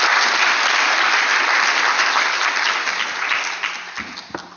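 Audience applauding, full at first and dying away over the last second or two.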